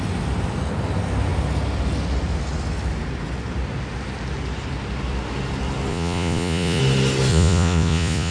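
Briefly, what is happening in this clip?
Road traffic rumble with a nearby motor vehicle engine humming.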